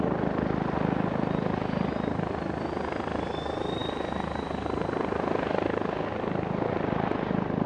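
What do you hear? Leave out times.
Boeing CH-47 Chinook tandem-rotor helicopter flying low and close, its twin rotors and turboshaft engines making a loud, steady din throughout.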